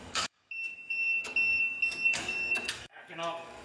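A 12-volt alarm buzzer on a PLC trainer sounding a steady high tone for about two seconds: the start-up warning that the machine is about to run. Sharp clicks come before and during the tone.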